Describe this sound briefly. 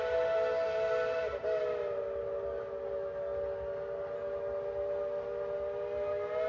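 Steam locomotive No. 12's chime whistle blowing one long, loud chord of several tones.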